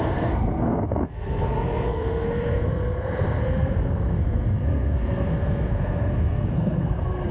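Modified 72-volt Razor SX500 electric pit bike under way: a whine from its electric drive climbs slowly in pitch as the bike accelerates, over heavy wind rumble on the camera. The sound dips out briefly about a second in, then the whine carries on rising.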